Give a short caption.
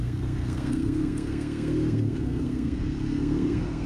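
Honda TRX250EX ATV's single-cylinder four-stroke engine running hard at steady high revs while riding.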